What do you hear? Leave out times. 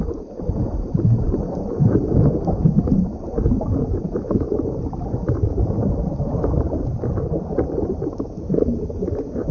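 Muffled underwater rumble and gurgling of water moving around a camera carried through the sea while snorkeling.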